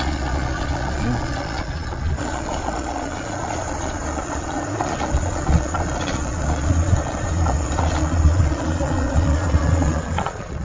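Battery-powered helicopter mover's electric drive motors running as it rolls across tarmac, a steady hum that stops about ten seconds in. Wind rumbles on the microphone.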